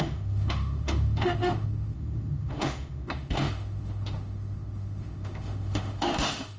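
Irregular sharp clicks and taps from a hand working a reproduction fender skirt's spring latch (its lock-unlock bar) and handling the panel, with a brief scraping rasp near the end.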